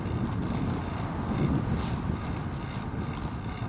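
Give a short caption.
Wind and road vibration on the microphone of a handlebar-mounted camera on a moving bicycle.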